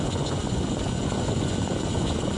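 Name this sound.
power drill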